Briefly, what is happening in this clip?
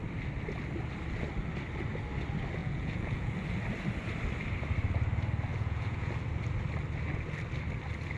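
Steady wash of shallow floodwater over a street.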